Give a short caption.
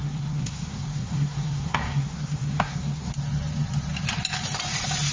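Onions, garlic and ginger sizzling in hot oil in a nonstick wok, with a wooden spatula tapping and scraping the pan.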